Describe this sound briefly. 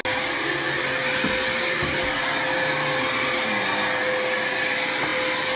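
Upright vacuum cleaner running on carpet, with a steady motor whine.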